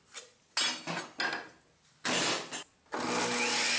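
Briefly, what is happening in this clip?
Electric saws cutting cedar boards.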